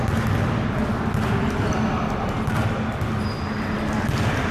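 Four sharp thuds, one every second or so, over a steady low hum and background noise, with a brief high squeak about two-thirds of the way through.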